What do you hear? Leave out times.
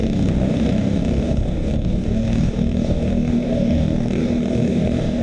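Racing kart's single-cylinder four-stroke Briggs & Stratton LO206 engine running hard on track, its steady note rising and falling a little through corners and straights.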